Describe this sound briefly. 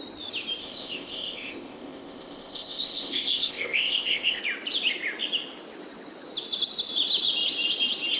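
Songbirds singing.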